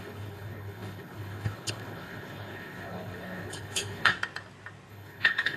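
A metal spoon clinking against a glass bowl: a few sharp clinks about four seconds in and another short cluster about a second later, over a low steady hum.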